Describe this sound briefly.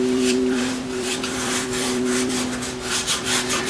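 Acrylic paint being scrubbed and dabbed onto the canvas with a painting tool.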